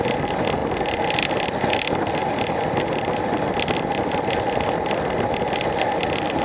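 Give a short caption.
Steady rush of wind over a bike-mounted action camera's microphone, with tyre noise on tarmac, from a road bike riding at about 20 mph.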